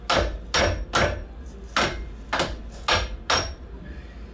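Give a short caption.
Hand tools working on metal parts.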